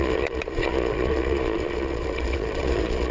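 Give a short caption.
Wind rushing over the microphone of a camera on a road bike's handlebars at speed, with steady tyre and drivetrain noise and a steady hum.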